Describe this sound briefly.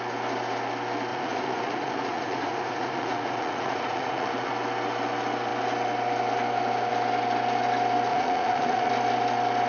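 Freshly assembled Klutch 13-inch, 3/4 hp floor drill press switched on with a click and running under no load: a steady motor hum with a whine from the spinning belt, pulleys and chuck.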